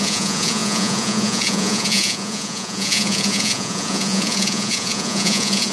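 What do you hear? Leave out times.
Milling machine running with its toothed disc cutter taking a cut along the side of a metal T-nut: a steady machine hum under continuous cutting chatter.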